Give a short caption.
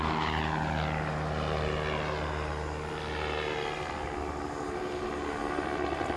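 AC-20 Arrowcopter gyroplane in a display flight overhead: a steady drone from its engine and pusher propeller.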